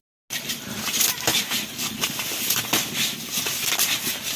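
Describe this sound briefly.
Feathers being torn out by hand from a freshly killed chicken: an irregular run of sharp snaps and rustles.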